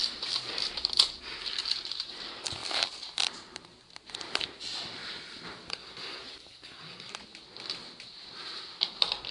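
Irregular crackling, scuffing and clicking of someone moving over a rubble-strewn floor, with gear rustling close to the microphone.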